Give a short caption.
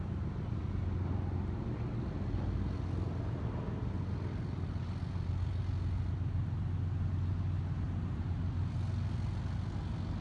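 A vehicle engine idling: a steady low hum, with a few faint ticks.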